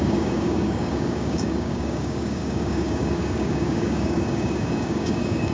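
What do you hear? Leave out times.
Airbus A320 cabin noise in flight, heard at a window seat beside the wing: a loud, steady deep rush of jet engine and airflow noise with a faint steady hum, unchanging throughout.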